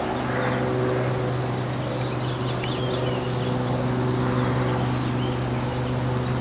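Songbirds chirping in short, quick notes that rise and fall, one after another throughout, over a steady low hum.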